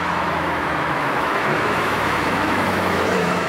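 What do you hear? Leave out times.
A procession of cars, classic muscle cars among them, driving past close by, with engines rising and falling in pitch as they pass over a steady wash of tyre and road noise.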